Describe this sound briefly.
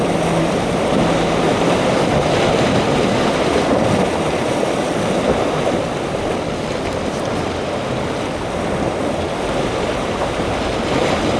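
Choppy inlet water sloshing and breaking.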